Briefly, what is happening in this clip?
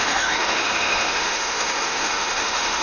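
12-volt cordless drill running with a metal-cutting twist bit boring into thin steel tube: a steady motor whine under the grinding of the bit in the metal.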